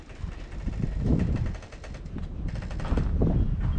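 Wind buffeting the microphone in a low rumble that swells twice, with footsteps crunching on dry, sandy ground.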